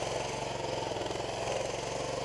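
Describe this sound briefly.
Coleman CT200U mini bike's small single-cylinder four-stroke engine running under throttle while being ridden, its note rising and falling with the throttle.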